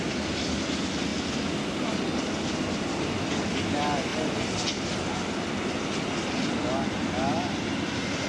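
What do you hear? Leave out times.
Railway train running, a steady heavy noise that slowly eases off.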